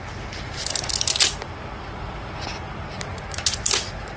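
Clear plastic film wrapped around a rolled sticker sheet crackling as hands handle and pick at it: two short clusters of sharp clicks and crinkles, about half a second in and again about three and a half seconds in.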